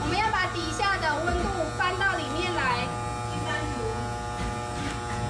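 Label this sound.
buzzer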